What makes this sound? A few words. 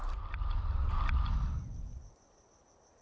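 rumble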